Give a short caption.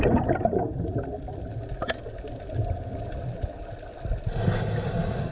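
Scuba diver breathing through a regulator underwater.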